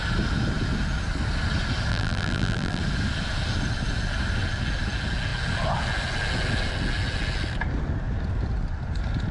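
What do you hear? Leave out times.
Steady rush of wind on the microphone and tyre noise from a road bicycle riding along a city street.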